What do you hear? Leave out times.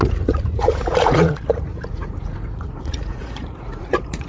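Water trickling and dripping with small sloshes and splashes as live fish are lifted by hand out of a flooded trap pot and put into a plastic basin. Scattered small clicks and knocks are heard throughout.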